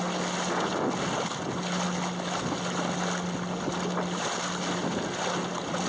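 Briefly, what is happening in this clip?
Wind and water noise from a small sailing dinghy under way, with wind buffeting the microphone.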